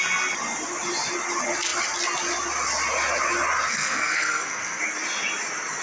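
Outdoor garden ambience: a steady hiss of insects with faint bird calls in the background, and a single sharp click about two seconds in.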